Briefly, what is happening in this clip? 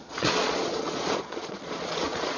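Tissue paper rustling and crinkling as a parcel is unwrapped by hand, irregular.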